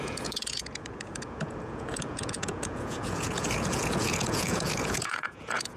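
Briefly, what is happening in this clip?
A screwdriver turning the worm screw of a Jubilee clip (worm-drive hose clamp) on an air intake duct, loosening it with a run of quick ticks and scrapes.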